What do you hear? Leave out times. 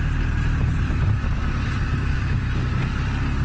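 Polaris ATV engine running steadily under way over rough field ground, a low even drone.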